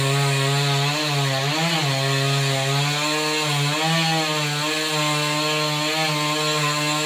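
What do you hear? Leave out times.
Engine-driven saw on a sawmill cutting a large mahogany log.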